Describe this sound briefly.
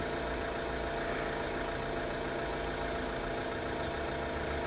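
A steady mechanical hum made of several constant tones, one of them stronger than the rest, with no change in pitch or level.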